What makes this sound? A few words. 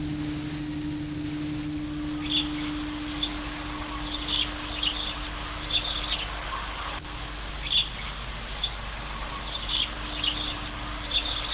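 bird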